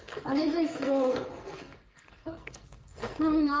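Mostly a boy's voice talking indistinctly in a small room, with a short quiet gap in the middle before he starts speaking again near the end.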